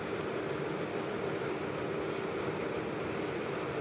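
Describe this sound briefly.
Ice-slurry pumping plant running with a loud, steady mechanical drone, a constant hum with a hiss above it.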